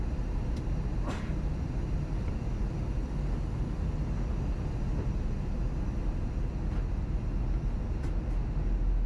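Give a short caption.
Steady cabin noise inside an Airbus A321 on its approach.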